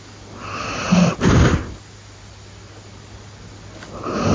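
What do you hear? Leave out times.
A large dog breathing slowly and softly in its sleep.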